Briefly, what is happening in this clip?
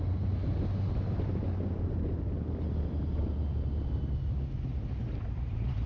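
Motor vehicle engine running under way.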